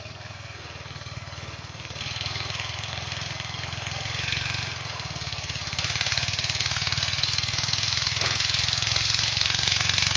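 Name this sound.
lawn mower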